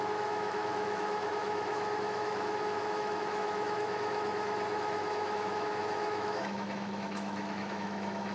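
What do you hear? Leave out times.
Centre lathe running under power while cutting a thread, a steady mechanical whine.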